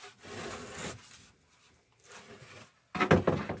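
A few sharp wooden knocks and clatter from lumber boards being handled and set down, after several seconds of faint rustling.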